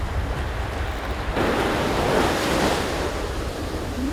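Surf breaking and washing up the beach, with wind buffeting the microphone; a wave rushes in about one and a half seconds in and dies away about a second later.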